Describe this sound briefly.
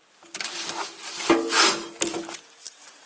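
Gear and clothing being handled close to the microphone.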